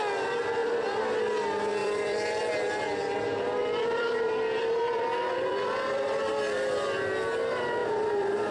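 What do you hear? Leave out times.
Several winged open-wheel dirt-track race cars running laps together. Their overlapping engine notes rise and fall continuously as the cars work around the oval.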